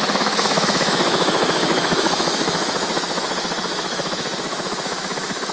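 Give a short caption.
Radio-controlled scale model Little Bird helicopter in flight: a steady buzzing whir of its motor and rotors.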